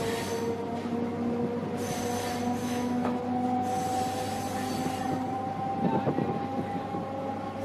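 Traction motors of a conventional Indian MEMU electric multiple unit, DC brushed motors on a 25 kV AC supply, whining as the train accelerates, the whine slowly rising in pitch. Bursts of hiss come and go over it, with a couple of sharp knocks from the wheels on the track.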